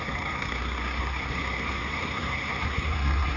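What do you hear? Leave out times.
Go-kart engine running at racing speed, heard from on board, over a steady low rumble.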